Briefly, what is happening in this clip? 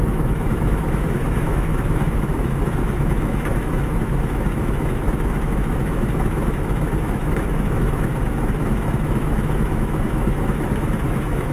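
Engine-driven rice thresher running steadily at work: the small engine's drone together with the rush of the threshing drum as rice stalks are fed in and straw is blown out.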